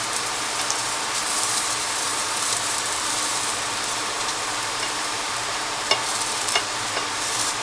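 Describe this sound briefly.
Pancake sizzling in a nonstick frying pan, a steady hiss.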